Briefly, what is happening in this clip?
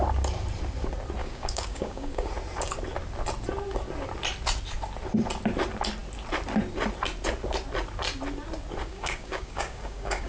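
Close-up eating sounds: chewing and biting with many small wet mouth clicks, as biryani and chicken in gravy are eaten by hand. Rice is also being mixed by hand on a paper plate.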